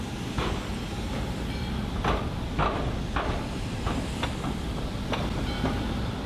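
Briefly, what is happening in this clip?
Tram wheels crossing a tram-and-railway diamond crossing (tram square) slowly, a long run of sharp metallic knocks as each wheel drops across the gaps where the rails cut through each other, over a steady rumble.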